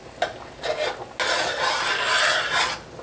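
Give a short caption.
A metal spoon scraping pressed garlic off a garlic press over a frying pan.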